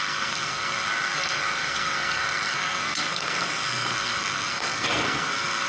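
Chicken feet boiling in water in a metal pot under a steady hum. A spoon stirs the pot, clinking sharply against the metal a little past the middle, then a few lighter clicks and a brief scrape.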